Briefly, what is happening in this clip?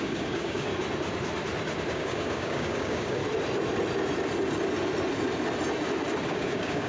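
Freight train cars (covered gondolas and a boxcar) rolling past close by: a steady rumble of steel wheels on rail.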